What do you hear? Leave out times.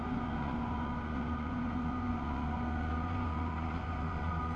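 Claas Jaguar 870 self-propelled forage harvester and a Fendt tractor running while chopping maize.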